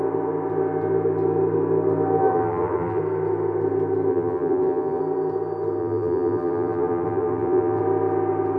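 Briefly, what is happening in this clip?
Gong sounding in a continuous sustained wash of many overlapping ringing tones, with a slow pulsing in the low notes.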